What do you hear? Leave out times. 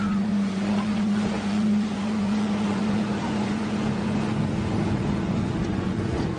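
Motorboat running at speed across choppy water: a steady engine drone under the rush of wind and water, with spray and small waves slapping the hull.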